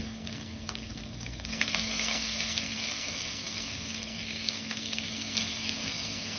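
Salmon pieces sizzling in hot oil in a nonstick wok, louder from about two seconds in, while wooden chopsticks turn the seared pieces.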